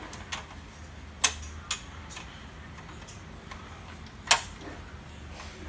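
A few sharp clicks and knocks of plastic and sheet-metal printer parts being handled while a wire harness is worked free, the loudest one about three-quarters of the way through, over a low steady hum.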